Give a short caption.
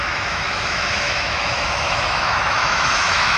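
Panavia Tornado IDS's twin RB199 turbofan engines running while the jet stands still on the taxiway: a steady jet whine with high tones over a rushing noise.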